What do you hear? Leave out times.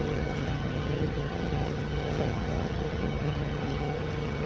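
Glass-bottom tour boat's motor running steadily under way: a constant low rumble with a steady whine on top.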